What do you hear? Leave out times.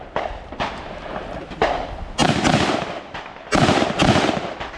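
Rifle gunfire.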